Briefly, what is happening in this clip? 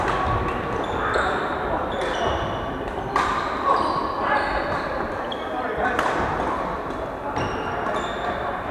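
Badminton rally in a large indoor hall: sharp racket hits on the shuttlecock.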